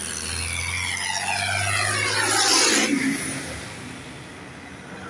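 Tractor diesel engine and tyres passing close by, the engine note and a whine falling in pitch as it goes past. About three seconds in the sound drops away abruptly to a quieter, more distant engine.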